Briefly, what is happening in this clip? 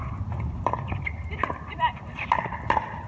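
Pickleball rally.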